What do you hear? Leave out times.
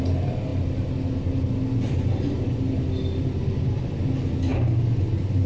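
Otis Series 1 hydraulic elevator car travelling up, with a steady low hum of the hydraulic drive and ride.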